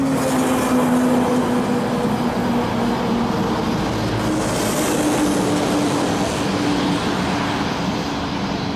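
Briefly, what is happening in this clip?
Airbus A321neo's Pratt & Whitney PW1100G geared turbofan engines at high thrust on the takeoff roll, a loud steady jet noise as the airliner runs down the runway and away.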